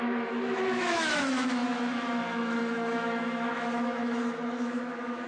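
IndyCar 2.2-litre twin-turbo V6 engines running at speed around the oval in a steady high drone. One car passes about a second in, its pitch falling as it goes by.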